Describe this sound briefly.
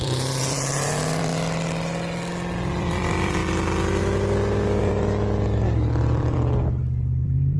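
2002 Ford Mustang GT's 4.6-litre two-valve V8 on an uncorked exhaust (X-pipe, with cats, mufflers and resonator removed), accelerating and revving on the road. Its pitch rises and falls through the gears.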